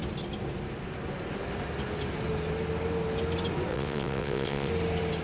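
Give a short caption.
Bus engine heard from inside the bus, running under load, its pitch rising and falling as it revs and changes gear on the hill road.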